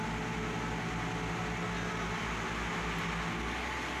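Daewoo diesel multiple-unit train pulling out past the platform, its underfloor diesel engine giving a loud, steady low drone as the cars roll by close up. About three and a half seconds in the engine note changes and its lowest part drops away as one car moves on and the next comes alongside.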